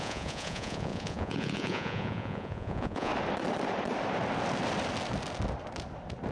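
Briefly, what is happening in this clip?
Fireworks display.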